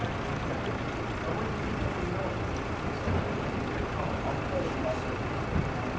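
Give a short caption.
Indistinct conversation heard from a distance over a steady low rumble of a running vehicle engine.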